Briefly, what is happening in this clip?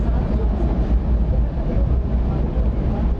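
Passenger train carriage running along the tracks, heard from inside.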